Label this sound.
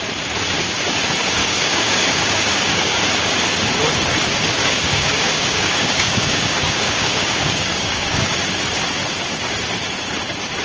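ambient noise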